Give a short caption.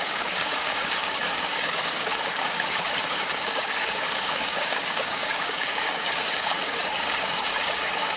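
Waterfall: water falling and splashing in a steady, unbroken rush.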